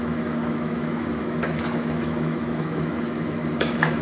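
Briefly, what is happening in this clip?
Stovetop cooking: a steady hum with a few sharp metal clinks of a spoon against the kadai.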